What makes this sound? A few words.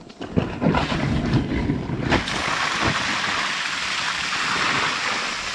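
water pump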